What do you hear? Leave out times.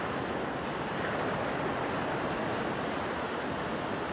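Surf breaking and washing on a sandy beach, heard as a steady, even rush.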